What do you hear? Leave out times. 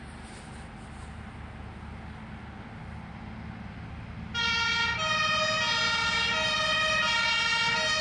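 Fire engine, a Dutch aerial ladder truck, approaching with a low engine and tyre rumble.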